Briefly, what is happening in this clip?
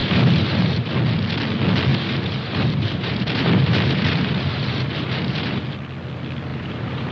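Bombs bursting: a dense rumble with crackling.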